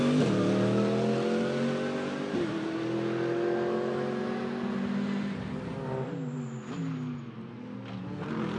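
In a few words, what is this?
race car engine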